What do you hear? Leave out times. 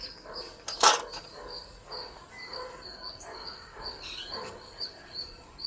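Small birds chirping over and over in the background.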